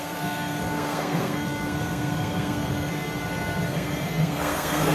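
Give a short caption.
Air blower running steadily, blowing porting shavings out of a ported plastic Hemi intake manifold's throttle inlet and ports.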